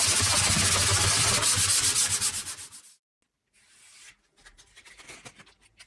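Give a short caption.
Sandpaper rubbed by hand over the worn finish of an old wooden dresser top, scratchy back-and-forth sanding.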